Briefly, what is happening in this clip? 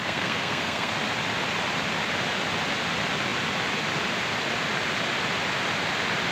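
Waterfall: white water rushing steadily down wide, stepped rock ledges and over a shallow rocky bed.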